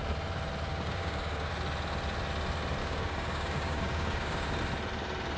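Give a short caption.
Heavy diesel engine of earthmoving equipment running steadily, a loud constant drone with a strong low hum.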